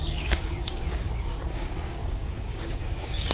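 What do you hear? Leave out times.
Woodland ambience: a steady high-pitched drone of insects.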